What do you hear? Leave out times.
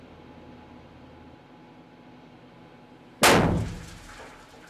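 A single underground blast from a homemade explosive charge in an opal mine tunnel.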